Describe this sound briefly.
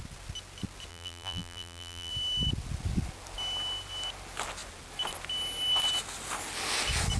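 Handheld long-range water detector beeping.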